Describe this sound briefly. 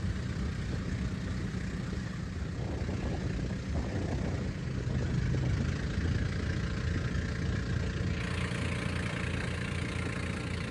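Outrigger boat's engine running steadily under way, a constant low drone with the rush of water and wind.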